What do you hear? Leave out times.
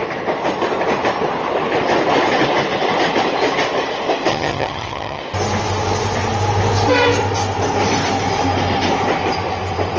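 Express passenger train's coaches running past at speed, wheels clattering steadily over the rail joints.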